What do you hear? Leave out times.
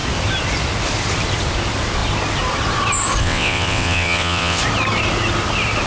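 Instant coffee being stirred in a cup.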